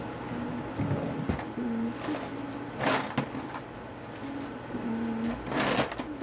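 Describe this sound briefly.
Handling noise from a cardboard eyeshadow palette and its clear plastic packaging being moved close to a clip-on microphone.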